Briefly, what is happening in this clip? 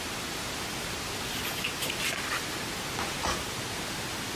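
Tarot cards being handled and laid down on a cloth-covered table: faint scattered clicks and slides.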